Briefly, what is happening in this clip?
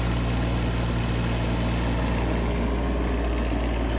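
Bobcat E20 mini excavator's diesel engine running steadily while it digs out roots and brush.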